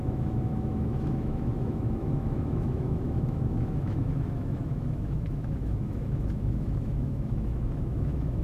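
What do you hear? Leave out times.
Car engine and road noise heard from inside the cabin while driving at a steady pace, a constant low rumble with a faint hum that slowly rises and falls in pitch.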